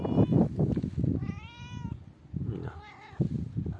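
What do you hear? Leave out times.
A colourpoint (Siamese-type) cat meowing repeatedly, about five meows.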